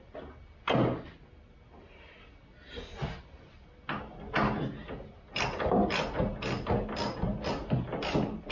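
A ratchet wrench undoing a bonnet hinge bolt. A few metal knocks, the loudest about half a second in, then a quick run of sharp ratchet clicks, about two or three a second, over the last few seconds.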